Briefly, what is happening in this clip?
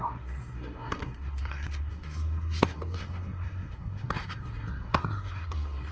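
Tennis rackets striking the ball in a doubles rally.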